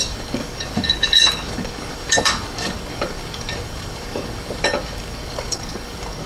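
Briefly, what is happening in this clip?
A few small metallic clicks and clinks as 13 mm bolts are started by hand into the housing between the engine and the hydraulic pump.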